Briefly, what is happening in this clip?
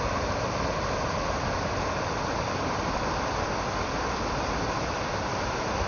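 Rushing water of Nabegataki, a wide, low curtain waterfall, heard as a steady hiss.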